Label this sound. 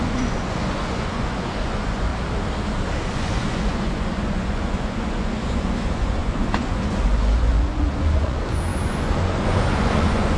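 traffic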